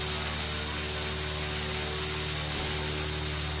75 Hz Flying Plane Sound Loop
This sounds like it's the 2637 Screen...
It's a 2-bladed propeller seaplane at 2250 RPM!
Estimated Start Pitch: D2 (75.000 Hz)
I created the flying plane sound loop in Audacity, with white and pink noise added! The loop here runs exactly 4 seconds!
Added a 3675 Hz tone and more... click the sound sources link...
Normalized to 95% of maximum volume!
(t: 157.60-161.60)
And I created this sound myself!
Want a longer version? Apply the effect "Repeat..." and enter a number between 1 and 33528, or apply the effect "Echo..." with a delay time of exactly 4 seconds and a decay factor of 1 after adding enough silence to the end of this file!
Every time the sound loops, the light patterns change, as shown right here!
You can still use this sound!
64050, 64050Hz, 75, 75Hz, airplane, engine, loop, plane, prop, propeller, sample, seaplane